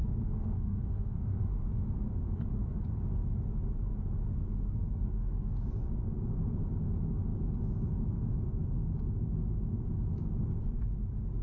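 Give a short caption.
Steady low road and tyre rumble inside the cabin of a moving MINI Countryman plug-in hybrid.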